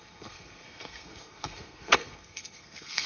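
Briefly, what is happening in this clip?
Light handling noises over sandy ground.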